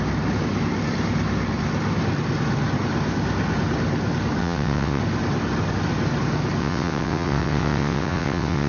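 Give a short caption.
Boeing B-29 Superfortress's Wright R-3350 eighteen-cylinder radial engines running steadily at idle.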